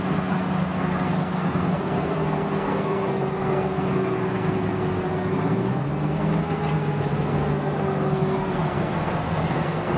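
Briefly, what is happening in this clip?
Engines of armored tracked military vehicles running, a steady heavy engine note whose pitch drifts slowly up and down.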